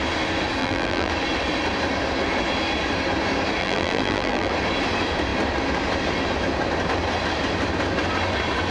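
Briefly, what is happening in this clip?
Norfolk Southern grain train at a grade crossing.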